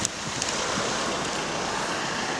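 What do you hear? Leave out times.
Steady rush of passing road traffic, with a few sharp clicks and knocks scattered through it.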